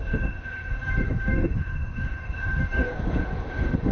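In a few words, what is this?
train horn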